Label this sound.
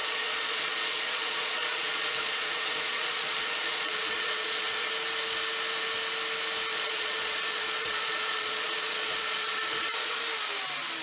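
bandsaw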